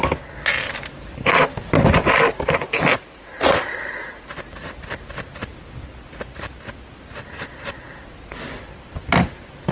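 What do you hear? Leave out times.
Hands handling a plastic hair-trimmer body and a brush.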